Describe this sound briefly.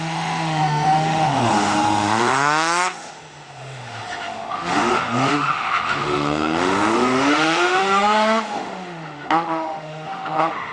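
Small competition car's engine revving hard and dropping back again and again through a tight cone course, with tyres squealing and skidding.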